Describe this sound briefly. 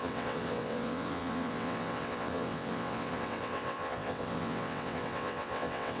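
Briggs & Stratton lawn mower engine running, its speed rising and falling over and over.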